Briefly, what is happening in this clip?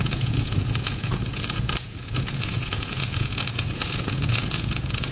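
Wood fire burning in an open fireplace: logs crackling with dense, irregular pops and snaps, a few louder than the rest, over a low steady rumble.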